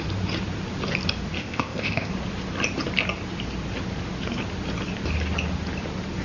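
A person chewing a mouthful of food with her mouth closed: soft, irregular wet clicks and crackles, over a low steady hum.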